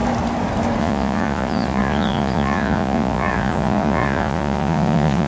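A run of about six short bird calls, each a brief falling note, over a steady low hum.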